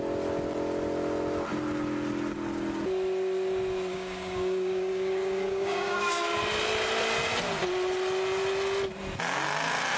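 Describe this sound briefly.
High-performance car engines at wide-open throttle, accelerating hard through the gears: the engine note climbs steadily and drops back at each upshift, several times, ending in one long climb in pitch.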